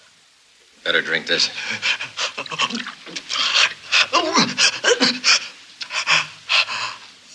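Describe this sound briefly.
A man panting and groaning in pain in quick, ragged breaths and cries while a bullet is cut out of his wound.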